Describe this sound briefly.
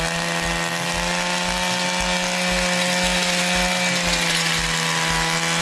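Mini tiller's 42.7cc single-cylinder, air-cooled two-stroke engine running loud and steady at high speed while its tines churn dry soil.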